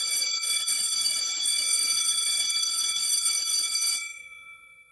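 Electric alarm bell ringing loudly and steadily for about four seconds, a rattling clang with several ringing tones. It then stops, its tone dying away for about a second before cutting off.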